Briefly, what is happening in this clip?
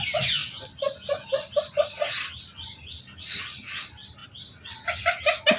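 American Bully and Lhasa Apso puppies playing, with many short high-pitched yips and whimpers mixed with bird chirps.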